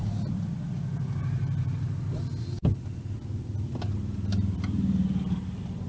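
Road traffic passing a stopped car, heard from inside the cabin: cars and a motorcycle drive by, their engine and tyre hum swelling and fading twice. There is one sharp click about halfway through.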